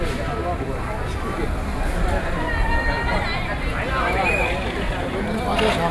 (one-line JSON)
{"title": "No., Shífēn St, Pingxi District, New Taipei City - Town streets", "date": "2012-11-13 15:23:00", "latitude": "25.04", "longitude": "121.78", "altitude": "180", "timezone": "Asia/Taipei"}